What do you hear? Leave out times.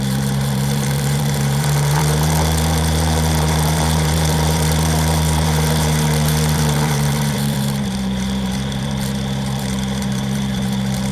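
Sea-Doo XP personal watercraft's two-stroke engine running at speed.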